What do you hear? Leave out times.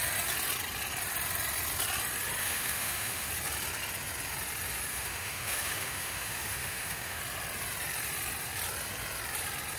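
Hedge trimmer running and cutting back overgrown brush, its motor whine rising and falling as the blades load up.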